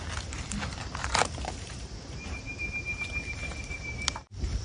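Soft rustling and crackling of dry leaves and grass as mushrooms are pulled by hand from a tree stump, with a few sharper crackles, the loudest about one and a half seconds in. A faint thin high tone holds steady for about two seconds in the middle.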